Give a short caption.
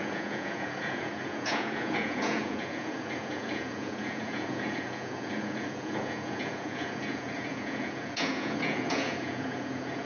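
Flywheel-driven soap-stamping press running with a steady mechanical hum.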